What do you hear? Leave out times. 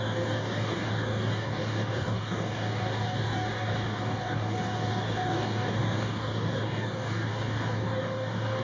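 Inside a car driving through heavy rain: a steady low drone of engine and road noise under an even hiss of rain and spray from the wet road.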